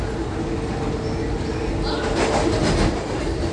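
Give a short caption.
Adtranz M4 rapid-transit train running on elevated track: a steady rumble of wheels on rail.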